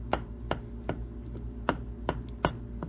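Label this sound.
wooden spoon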